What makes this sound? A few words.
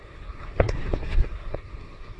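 mountain bike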